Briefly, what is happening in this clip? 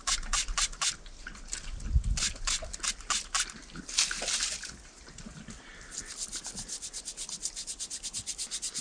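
Small bronze belt mount being scrubbed clean by hand. It gives a dry, scratchy rubbing, first in a few uneven strokes.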